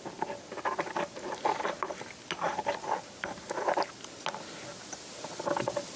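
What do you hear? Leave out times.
Pestle tapping and scraping in a mortar, working crushed garlic with salt and olive oil: quick, irregular clusters of light taps and short scrapes.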